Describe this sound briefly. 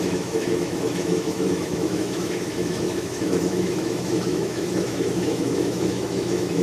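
Saltwater reef aquarium's circulation pumps and water flow running steadily: an even mechanical hum with water rushing and gurgling.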